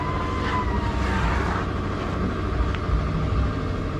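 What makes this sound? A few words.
motor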